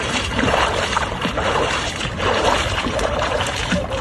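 Water splashing from a swimmer's strokes in a lake, in surges that come and go about once a second.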